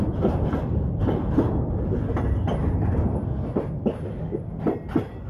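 Freight wagons loaded with steel sections rolling past: a steady rumble with irregular clicks of wheels over rail joints, fading near the end as the last wagon goes by.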